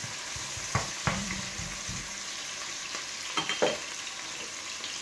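Chopped onion sizzling in hot sunflower oil in a kazan as it starts to fry, stirred with a spatula. There are a couple of knocks of the spatula on the pot about a second in, and a short clatter near four seconds as the spatula is set down.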